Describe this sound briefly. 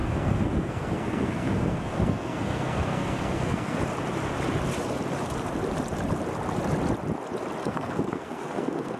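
Sea surf breaking and washing in the shallows, a steady rushing roar, with wind buffeting the microphone.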